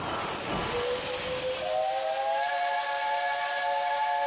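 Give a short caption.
Steam whistle of JNR 8620-class locomotive No. 8630 blowing one long blast.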